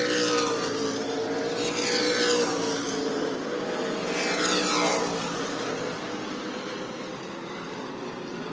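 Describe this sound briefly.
Super late model stock cars' V8 engines running at racing speed on a short oval track. The sound swells and fades in repeated waves as cars pass, each pass falling in pitch, over a continuous engine drone from the rest of the field.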